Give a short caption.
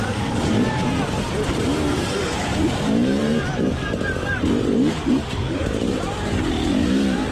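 Two-stroke hard-enduro motorcycle engine revving up and falling away again and again in quick throttle bursts while picking through rocks and logs, heard close up from the bike's onboard camera.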